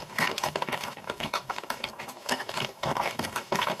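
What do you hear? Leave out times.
Cardboard box and plastic packaging being handled and pulled apart: crinkling, tearing and small knocks.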